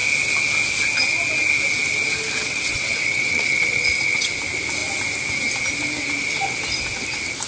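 Night insects trilling: one steady, unbroken high-pitched trill that stops briefly near the end, over faint scattered clicks.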